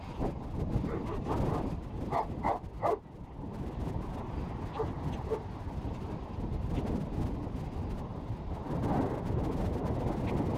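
Dog barking, a quick run of about three barks between one and a half and two and a half seconds in, with a few fainter ones around it, over a steady low rumble from the camera moving on a run.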